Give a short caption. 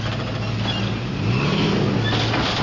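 Toyota Tacoma pickup's engine revving as the truck spins its wheels, stuck in soft plowed dirt.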